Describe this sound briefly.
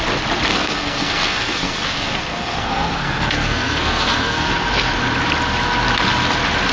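A coaching launch's outboard motor running steadily.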